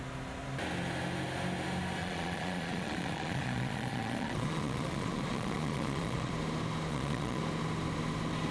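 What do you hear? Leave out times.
Volkswagen Kombi (Type 2) van engine running at speed on a rolling-road test stand, with hum from the rollers and tyres.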